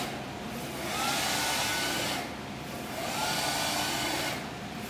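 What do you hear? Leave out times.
Wide-format inkjet printer printing on PET film.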